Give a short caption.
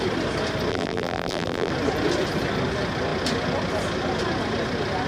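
Street ambience of traffic noise and people talking in the background.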